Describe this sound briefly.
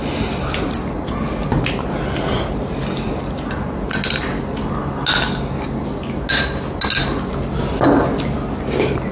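Eating by hand from plates: quiet chewing and fingers mixing rice on the plates.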